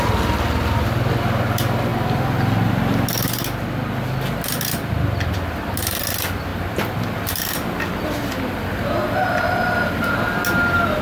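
Hand ratchet wrench clicking in short runs as it works the sprocket bolts on a motorcycle wheel hub, about four runs of rapid clicks between about three and eight seconds in.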